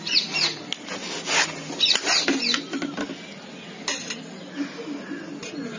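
Kitchen knife cutting through muskmelons, with sharp clicks and knocks of the blade and fruit against the plates several times.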